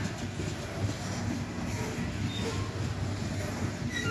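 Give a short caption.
Loaded coal hopper cars rolling past, their steel wheels rumbling and clattering on the rails.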